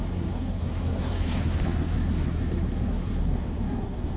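An engine runs steadily in the background with a low hum. About one and a half seconds in there is a brief hissing splash as a thrown cast net spreads and lands on the water.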